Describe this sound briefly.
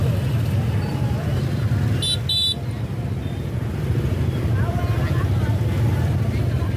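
Busy outdoor market ambience: scattered voices of vendors and shoppers over the steady low hum of motorbike engines running nearby.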